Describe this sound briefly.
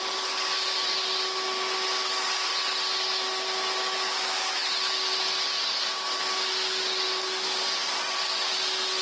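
Numatic Henry Hound cylinder vacuum cleaner running, very noisy: a steady motor whine over a strong rushing of air, rising and dipping slightly as its floor nozzle is pushed over carpet.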